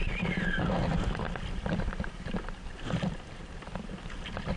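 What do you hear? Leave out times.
Water slapping and washing against a Hobie sail kayak's hull, with wind on the microphone and scattered small knocks.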